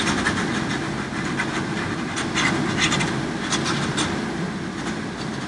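Felt-tip marker scratching on paper in faint, quick, short strokes as marks are filled in, thinning out near the end.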